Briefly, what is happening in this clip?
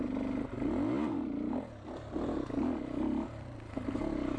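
HJ250 motorcycle ridden off-road: the engine runs under load, its revs dropping and picking up again several times, with clattering and scraping over rough ground.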